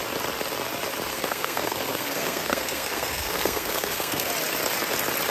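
Heavy rain pouring down steadily, an even hiss.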